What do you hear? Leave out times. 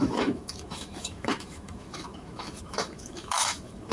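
Close-up eating sounds: chewing of crunchy roast pork.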